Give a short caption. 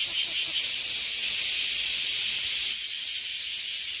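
Chorus of bear cicadas (kuma-zemi) and large brown cicadas (abura-zemi) singing, high-pitched and loud.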